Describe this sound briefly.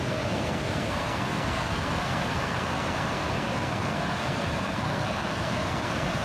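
Steady rush of fast-flowing water over a river rock cascade, an even hiss without breaks.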